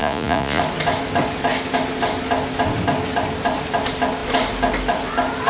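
Steady rain hiss with scattered sharp drop clicks. Over it runs a regular tick about four times a second, with a faint steady hum beneath.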